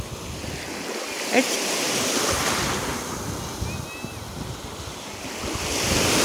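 Small sea waves washing up onto a sandy shore, the wash swelling twice, about one and a half seconds in and again near the end, with wind buffeting the microphone.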